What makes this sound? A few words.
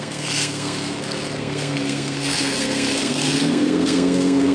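motor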